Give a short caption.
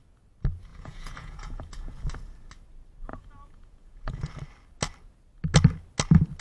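Paintball marker shots.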